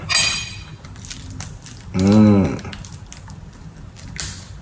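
A man eating fried fish with his fingers: a couple of sharp mouth smacks, and a short closed-mouth hum "mm", rising then falling in pitch, about two seconds in.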